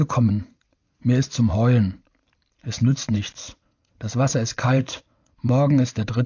Produktion: Deutschlandradio Kultur/Norddeutscher Rundfunk 2009
Lubeck, Germany